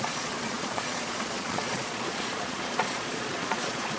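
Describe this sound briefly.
Wood fire crackling under the cooking stone.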